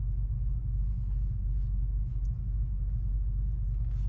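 A parked truck's engine idling, heard from inside the cab as a steady, even low rumble.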